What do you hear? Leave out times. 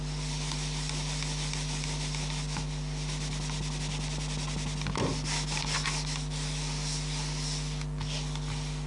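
A Logitech G Pro Wireless mouse on freshly fitted Tiger Arc PTFE glides sliding back and forth across a mousepad, a soft rubbing hiss with scattered sharp clicks and knocks.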